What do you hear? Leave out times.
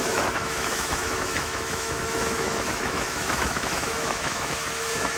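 Outboard-powered motorboat running fast over choppy water: a steady engine drone under wind buffeting the microphone and rushing spray.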